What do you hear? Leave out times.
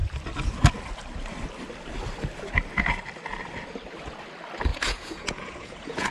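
Shallow stream running and trickling over stones.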